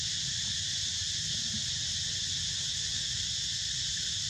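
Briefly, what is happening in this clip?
Loud, steady insect chorus droning in several high bands.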